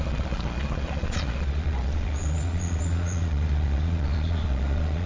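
A low, steady engine drone, growing louder about a third of the way in, with faint high bird chirps and a few light clicks over it.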